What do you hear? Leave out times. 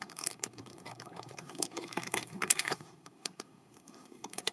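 Photocards and plastic binder sleeves being handled: irregular soft crinkling with small taps and clicks throughout.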